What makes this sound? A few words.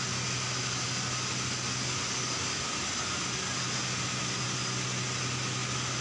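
machine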